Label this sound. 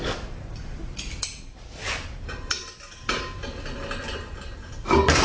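power tool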